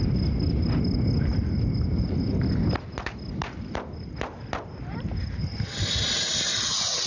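A loud low rushing noise stops abruptly. Then about six sharp firecracker bangs come in quick succession over roughly two seconds: the attached 7-shot signal rocket going off on the ground because the overloaded rocket did not climb high enough. A high fizzing hiss of burning pyrotechnics follows near the end, over a steady background of crickets.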